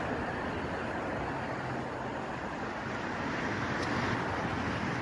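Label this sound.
road traffic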